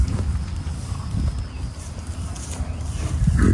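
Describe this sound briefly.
American bison grunting.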